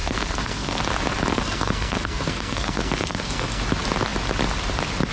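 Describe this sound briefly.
Heavy rain falling on an umbrella: a steady, dense mass of individual drop hits with no let-up.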